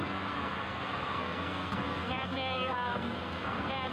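Hydraulic excavator's diesel engine running steadily over the rush of river rapids, with a single sharp knock about two seconds in as the bucket sets a large rock into the river.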